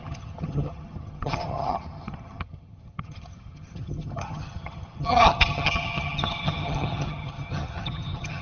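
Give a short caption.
A tennis rally played with Wilson Clash V2 racquets: repeated racquet strikes and ball bounces on an indoor hard court, with footfalls and shoe squeaks, all echoing in a large hall.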